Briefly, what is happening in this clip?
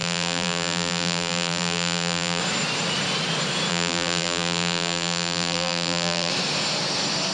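Marine One, a Sikorsky VH-3 Sea King, running on the ground with its main rotor turning: a loud, steady turbine-and-rotor rush.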